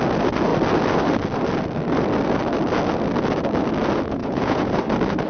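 Wind blowing across the microphone, a steady rush of noise that flutters throughout.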